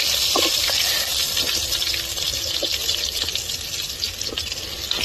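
Murrel fish slices frying in groundnut oil, a faint steady sizzle that slowly fades toward the end, with a few light clicks.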